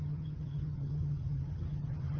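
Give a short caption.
Steady low mechanical hum, like a motor or engine running, with an even level and no changes.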